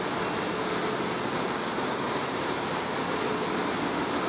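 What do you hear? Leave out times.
Ship's engine-room machinery running: a loud, steady din with a faint hum in it and no pauses.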